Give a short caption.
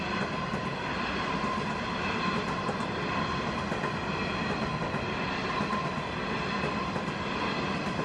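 Long freight train of hopper wagons rolling past close by: a steady, loud rumble of wheels on rail with a steady high-pitched tone over it.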